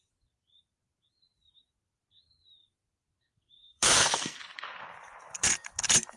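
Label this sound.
rifle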